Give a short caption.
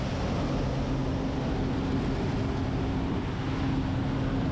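Jump plane's engine and propeller noise, a steady low hum, mixed with wind rushing in through the open jump door.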